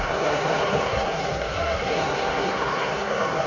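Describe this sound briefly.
Bridgeport milling machine spindle driving a twist drill into the aluminium deck of a Toyota 7M cylinder head, a steady whine with cutting noise as it bores a coolant hole.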